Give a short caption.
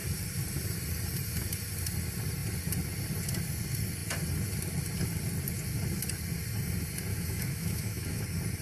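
Split logs burning with tall flames in a steel fire pit.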